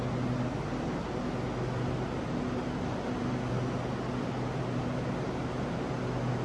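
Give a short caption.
SRT Red Line electric commuter train standing at the platform.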